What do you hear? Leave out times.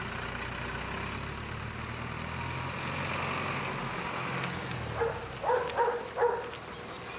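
Mercedes-Benz 1217 diesel truck engine running as the truck drives up, passes close by and pulls away.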